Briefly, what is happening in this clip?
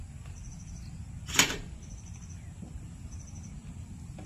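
A few sharp knocks or clacks.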